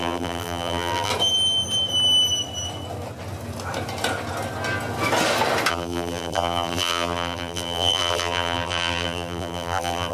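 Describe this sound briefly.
The Walking Beast, a large steel walking machine, clanking and clinking as its legs step, over a steady low mechanical hum.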